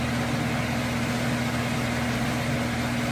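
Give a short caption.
Steady low electrical or mechanical hum with an even background hiss.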